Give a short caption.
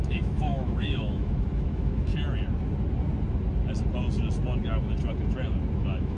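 Steady low drone of a semi-truck's engine and tyres heard inside the cab while driving, with a man talking over it throughout.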